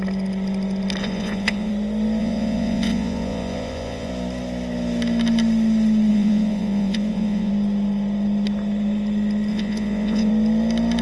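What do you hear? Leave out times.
2015 Yamaha YZF-R3's parallel-twin engine running hard at high revs, its pitch climbing and falling with the throttle.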